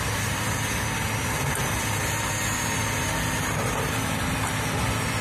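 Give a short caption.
Komatsu hydraulic excavator's diesel engine running steadily as the machine works. A handful of sharp knocks stand out over it.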